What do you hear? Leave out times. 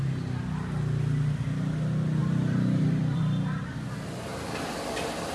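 Road traffic.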